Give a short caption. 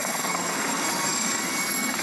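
Mosquito ultralight helicopter starting up.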